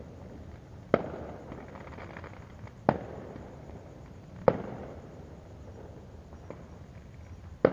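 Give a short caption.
Fireworks going off.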